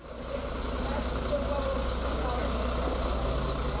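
Box truck's diesel engine idling with a steady low rumble, with people's voices talking in the background.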